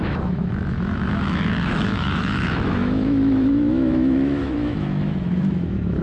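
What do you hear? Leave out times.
Racing motorcycle engines running hard, the engine note rising and falling with throttle and gear changes.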